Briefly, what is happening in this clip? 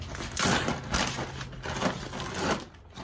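Plastic bag of tile spacers crinkling as it is handled and rummaged through.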